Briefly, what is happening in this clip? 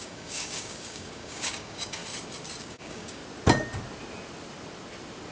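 Apple being peeled with a knife: a run of crisp, irregular scraping strokes as the blade cuts through the skin.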